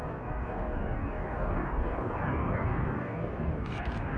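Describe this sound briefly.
Jet airliner engines growing steadily louder to a loud, rushing peak.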